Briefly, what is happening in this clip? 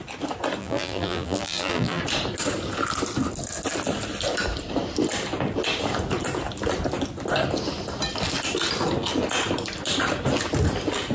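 Close-up chewing and biting of crispy breaded fried chicken: a steady run of small crunches, with a couple of sharper bites.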